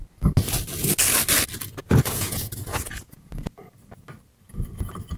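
Handling noise from fitting the metal counterweight shaft into a Celestron CGX mount: rustling and scraping, one sharp knock about two seconds in, then faint scratching as the shaft is worked into place.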